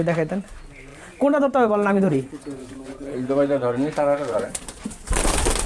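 A pigeon beating its wings hard in a loud, rapid flurry, starting near the end, as it is snatched by hand from its cage.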